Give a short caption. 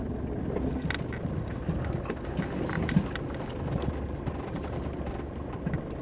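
Mitsubishi Pajero Mk2 driving over a rough dirt track, heard from inside the cabin: the engine runs with a steady low drone, with scattered knocks and rattles from the bumpy ground.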